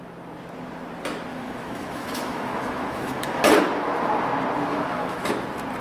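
Metal clicks and clinks of hand tools: pliers and a small bolt being handled against metal parts over a steel tool cart, a few sharp ticks with one louder clank about three and a half seconds in.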